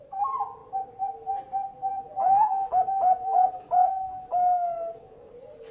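Zebra dove (a Bangkok-type perkutut) cooing: a quick run of short, clipped coos, the middle ones loudest, ending in one longer drawn-out note about four and a half seconds in.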